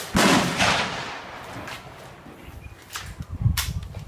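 Gunshots: a sharp crack at the start, a louder shot about half a second in that echoes for about a second, and another crack near the end.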